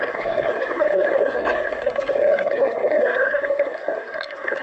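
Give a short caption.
Underwater sound heard through an action camera's waterproof housing.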